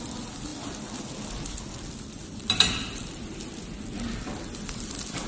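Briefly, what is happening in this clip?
Beaten egg frying in a hot nonstick pan.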